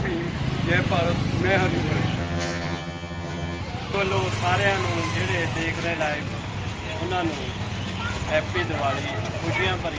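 A man speaking over street noise, with a vehicle engine running underneath.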